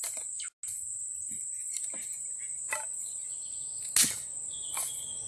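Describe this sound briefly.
Dry sticks and grass handled while a campfire lay is built: faint crackles and clicks.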